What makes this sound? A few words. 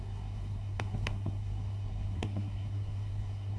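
laptop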